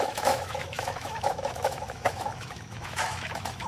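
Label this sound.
turkey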